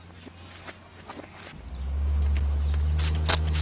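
Soft footsteps on a floor, then a deep, steady low hum comes in about two seconds in and becomes the loudest sound.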